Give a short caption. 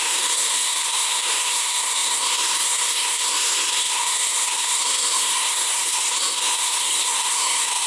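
Parrot AR.Drone quadcopter hovering, its four small electric rotors making a steady high whine.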